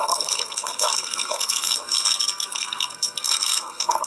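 Irregular crinkling and rustling with scattered sharp clicks and rattles, going on throughout and easing off near the end.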